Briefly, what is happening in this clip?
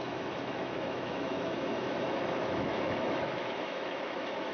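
A Fendt tractor pulling a six-row precision seed planter while sowing corn.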